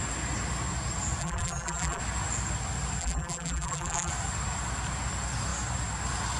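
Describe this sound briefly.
Outdoor ambience: a steady high-pitched insect trill held throughout, with a few faint short chirps, over a low steady rumble.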